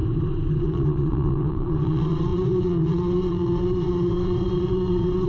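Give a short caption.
Front-wheel-drive four-cylinder Hornet dirt race car's engine running hard under racing load, heard loud from inside the cockpit. Its pitch holds fairly steady with small rises and dips as the driver works the throttle.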